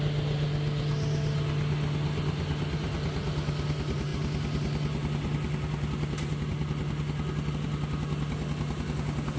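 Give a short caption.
Automatic C-fold hand towel paper machine running at production speed: a steady low hum under a fast, continuous mechanical clatter.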